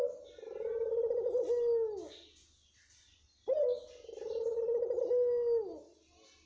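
Ringneck dove (puter) cooing: two long drawn-out coos of about two seconds each, each opening sharply, holding a steady pitch and dropping at the end, with a third coo starting near the end.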